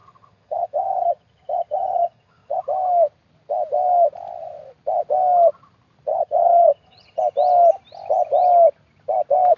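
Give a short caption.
Spotted doves cooing close by.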